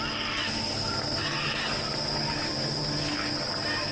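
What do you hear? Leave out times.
Steady high-pitched insect drone from crickets or cicadas, with a few soft rustles of footsteps brushing through long grass.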